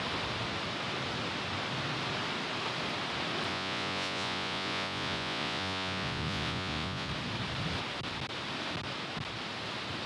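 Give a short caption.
Steady rushing noise of Skógafoss, a large waterfall, heard close to its base.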